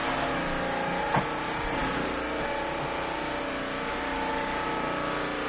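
Bissell CrossWave cordless wet-dry vacuum running as it mops a tiled floor: a steady motor hum and whir with its brush roll turning, and one brief knock about one and a half seconds in.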